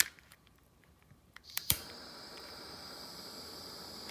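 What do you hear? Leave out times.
Handheld butane torch.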